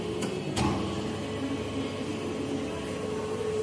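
Gurutzpe Super AT 3000/400 lathe running with a steady hum and a faint held tone. Two sharp clicks come near the start, the louder one about a second in.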